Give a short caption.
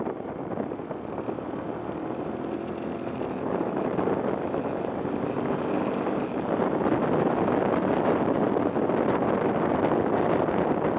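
Vehicle driving at road speed: a steady rush of wind and tyre noise with the engine running underneath, swelling and easing a few times as the speed changes.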